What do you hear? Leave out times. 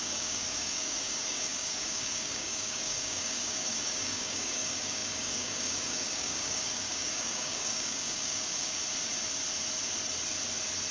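Pressure cooker at full pressure, steam hissing steadily from its valve, with a faint steady tone underneath.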